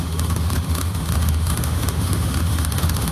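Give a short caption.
Two drag-race cars' engines idling roughly at the starting line with occasional revs.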